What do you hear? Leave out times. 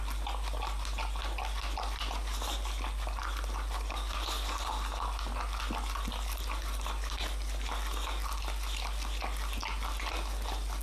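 Boxer dog licking and slurping yoghurt remains out of a plastic cup: a continuous, irregular run of wet tongue laps and smacks, with small clicks against the plastic.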